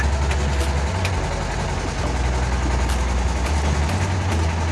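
Diesel engine idling with a steady low rumble, its note shifting slightly a few times, running after a repair of its fuel injection pump.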